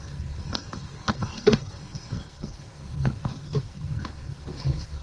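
Hand-operated gear-oil pump being worked: quiet, irregular clicks and small squelching knocks as it pushes oil up a hose into an outboard's lower unit.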